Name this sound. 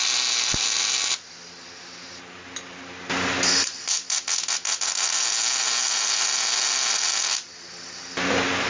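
welder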